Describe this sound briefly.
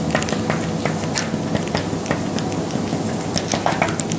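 Marker writing on a glass lightboard: scattered light ticks and short squeaks as the tip is pressed and dragged across the glass.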